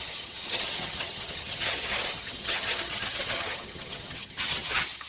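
Aluminium foil crinkling and rustling as it is pulled over and pressed around a roasting pan, in uneven surges.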